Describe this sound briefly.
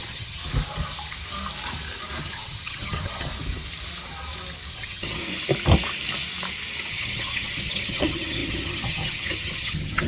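Tap water running steadily into a bowl of bananas in a stainless steel sink as hands rub the fruit clean.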